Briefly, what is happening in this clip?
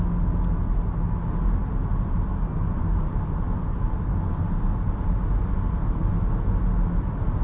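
Cabin noise of a Nissan X-Trail e-Power SUV cruising on the motorway: steady tyre roar and wind noise with a constant low hum underneath.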